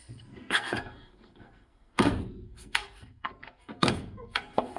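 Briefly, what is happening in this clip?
A thin metal rod prying and rubbing around an old, dried rubber window seal, loosening it from the glass and the steel body: irregular scraping and rubbing with sharp clicks and knocks, some louder handling thunks among them.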